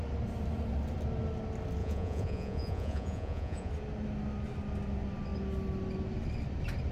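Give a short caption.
Cabin noise of a moving electric intercity bus: a steady low road rumble with a humming whine from the drive.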